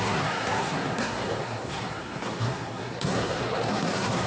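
A volleyball rally in an echoing sports hall: sharp slaps of hands striking the ball at the start and again about three seconds in, with players' voices calling.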